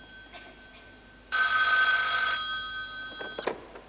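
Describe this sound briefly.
An old desk telephone's bell ringing: one ring fading.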